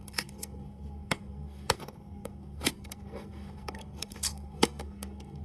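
Scissors snipping through a plastic shrink-wrap sleeve in short, irregular cuts, each heard as a sharp click, about a dozen over a few seconds.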